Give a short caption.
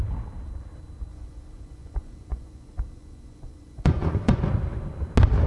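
Aerial firework shells bursting.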